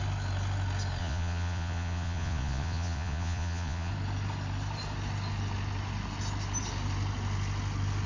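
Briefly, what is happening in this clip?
Diesel engine of earthmoving machinery (a mini bulldozer or a dump truck) running steadily at a low, even pitch, with a few faint clicks here and there.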